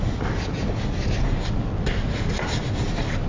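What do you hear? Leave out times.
Large bristle brush scrubbing oil paint onto a stretched canvas: faint rubbing strokes.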